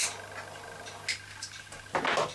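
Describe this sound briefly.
Sharp clicks and clinks of metal handling around a toy steam engine: one loud click that briefly rings.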